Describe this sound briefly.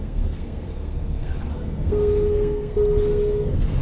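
Cabin noise of a 2013 New Flyer XDE40 diesel-electric hybrid bus (Cummins ISB6.7 engine with BAE Systems HybriDrive) under way.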